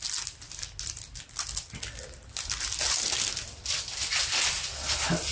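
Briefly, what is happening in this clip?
Plastic shrink-wrap on a deck of game cards crinkling and tearing as it is unwrapped by hand: a rapid, irregular crackle.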